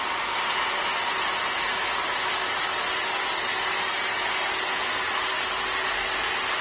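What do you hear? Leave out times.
Electric ULV cold fogger's blower motor running steadily, pushing out a dense disinfectant mist with a loud, even rushing whir.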